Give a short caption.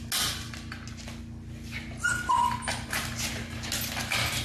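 A small dog whimpering.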